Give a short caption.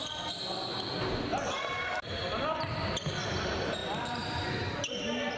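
Basketball game sound in a gym: a ball dribbling on the hardwood court and players' indistinct voices calling out, echoing in the large hall. The sound breaks off abruptly a few times where clips are cut together.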